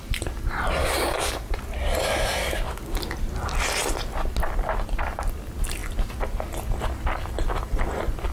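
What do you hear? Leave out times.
Close-miked eating: wet chewing, lip smacks and crunching bites of biryani rice and meat curry eaten by hand, many sharp mouth clicks in quick succession, with a few longer hissing bursts.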